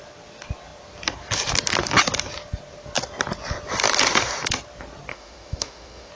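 Rustling and crinkling in two bursts a couple of seconds apart, with scattered light clicks and soft knocks, over a faint steady hum.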